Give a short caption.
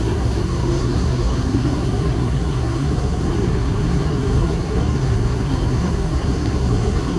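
Payne gas furnace running with its burners firing: a steady low rumble, with a faint steady tone above it.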